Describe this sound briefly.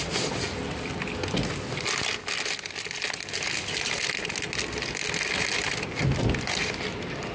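A cat chewing potato chips: irregular crisp crunching and crackling.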